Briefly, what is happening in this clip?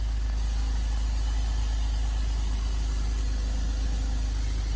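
2001 BMW 330Ci's 3.0-litre straight-six cold-starting.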